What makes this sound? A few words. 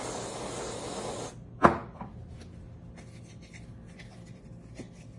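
aerosol can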